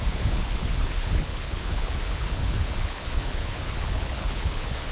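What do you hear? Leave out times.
Steady rush of a river waterfall pouring over a low dam onto rocks. Under it a low rumble comes and goes.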